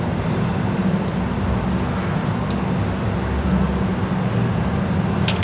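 Steady low hum of background machinery, with a few faint, light clicks of hand tools and metal parts being handled on a workbench.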